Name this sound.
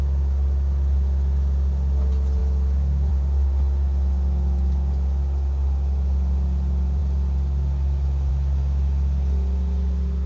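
tractor engine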